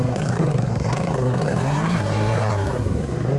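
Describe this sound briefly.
Side-by-side UTV engine revving up and down over and over under throttle, crawling up rock ledges.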